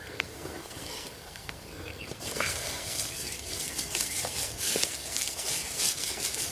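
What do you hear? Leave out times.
An insect trilling steadily at a high pitch, with scattered faint bird chirps.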